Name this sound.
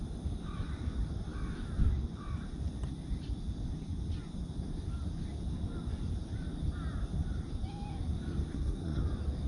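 bird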